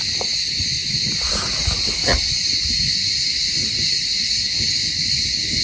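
Steady high-pitched chirring of an insect chorus, crickets or cicadas, unbroken throughout, with a faint low rumble underneath and a brief click about two seconds in.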